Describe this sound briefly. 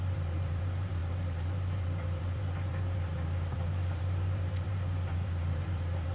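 A steady low hum with a faint even hiss over it, unchanging throughout.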